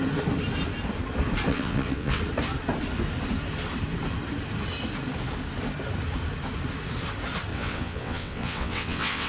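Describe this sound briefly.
Diesel express train passing close at speed: a loud, steady rumble of carriages with sharp wheel clacks over the rail joints.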